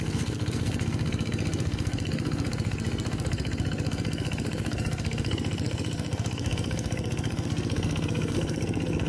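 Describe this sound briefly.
A small engine running steadily with a rapid, even pulse.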